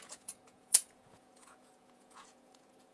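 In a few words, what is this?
furnace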